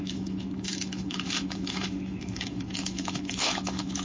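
Foil wrapper of a 2021 Panini Mosaic football card pack being opened by hand: irregular crinkling and tearing crackles, with one sharper, louder crinkle a little after three and a half seconds.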